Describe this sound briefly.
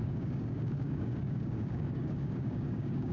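Steady low rumble of a Boeing 737-800's CFM56 turbofan engines at low power while the airliner taxis, heard from inside the cabin. The level stays even throughout, with no spool-up.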